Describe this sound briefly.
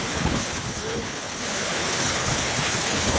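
Mountain stream and waterfall rushing over rocks, a steady loud hiss of falling water.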